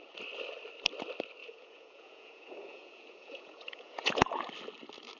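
Surf water sloshing and splashing around a small kayak being dragged through the waves. There are two sharp knocks, one about a second in and a louder one about four and a half seconds in.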